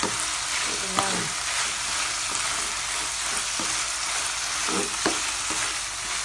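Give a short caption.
Pork pieces sizzling in hot oil in a pan while a spatula stirs them: a steady frying hiss, with several sharp scrapes and knocks of the spatula against the pan.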